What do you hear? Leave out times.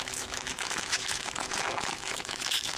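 Foil wrapper of a 2013 Bowman baseball card pack crinkling and tearing as it is opened by hand.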